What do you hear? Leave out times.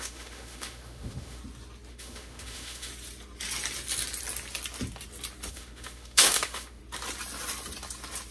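Plastic zip-top bags of diced ham crinkling and rustling as the ham is shaken out into a large stainless steel pot of noodles, with scattered light clicks and knocks of hands and a wooden spoon against the pot. A steady low hum runs underneath.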